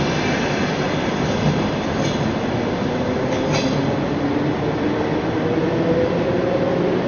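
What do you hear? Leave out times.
Passenger train coaches rolling along the rails.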